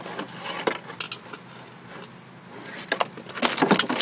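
Rustling and scattered clicks from a handheld phone being moved and rubbed, with a denser run of clicks near the end, over a faint steady hum.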